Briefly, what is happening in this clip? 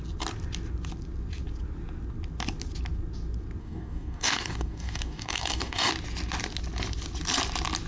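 Plastic cellophane wrappers of trading-card cello packs being torn open and crinkled.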